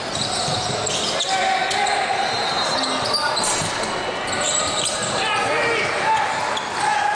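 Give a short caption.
Live basketball game sound in a gym: a ball dribbled and bouncing on a hardwood court amid the echoing chatter of players and spectators in a large hall.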